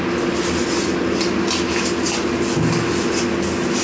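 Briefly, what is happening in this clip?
Fingers pressing and rubbing a self-adhesive velcro strip onto a window frame: light scratchy rustles at irregular moments, over a steady hum.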